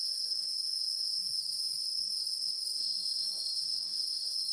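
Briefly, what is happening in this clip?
A steady, high-pitched chorus of insects trilling without a break, with a few faint chirps now and then.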